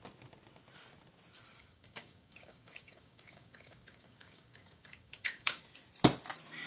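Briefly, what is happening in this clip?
A crumpled white wipe rubbed back and forth across a plastic cutting mat, a steady scrubbing hiss.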